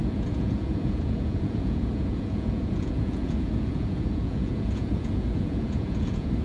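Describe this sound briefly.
Cabin noise inside an Airbus A320, heard from a forward window seat: a steady low rumble of the jet engines and airflow with no sudden changes.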